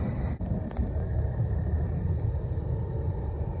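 Crickets trilling steadily at one high pitch on a warm night, over a low rumble of handling noise, with a single click about half a second in.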